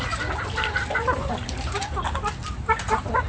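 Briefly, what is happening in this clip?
A backyard flock of domestic hens clucking.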